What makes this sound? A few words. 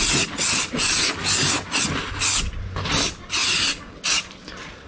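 aerosol spray can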